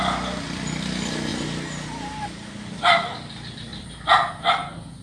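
A dog barking in short, sharp barks: two right at the start, one about two and a half seconds in, and two more close together near the end.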